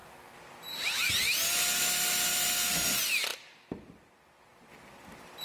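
Cordless drill running in two bursts, a longer one and then a short one, each rising to a steady whine and winding down, as a small bit bores a hole through the trailing edge of a horseshoe crab's shell.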